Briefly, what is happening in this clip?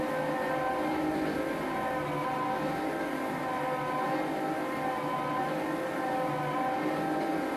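Single-disc rotary floor machine sanding an old solid-wood parquet floor, its motor humming steadily.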